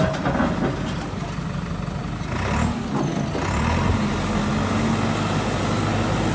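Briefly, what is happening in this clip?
JCB 3DX backhoe loader's diesel engine running as the machine drives and turns on dirt.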